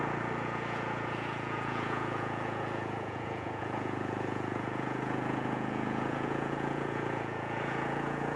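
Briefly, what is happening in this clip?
Yezdi Roadster's 334 cc single-cylinder engine and exhaust running steadily while riding through bends at around 30 km/h. The engine note rises and falls with the throttle and dips briefly a few times.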